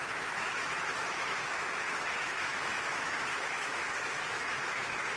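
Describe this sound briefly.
Audience applauding: a steady round of clapping at the close of a speech.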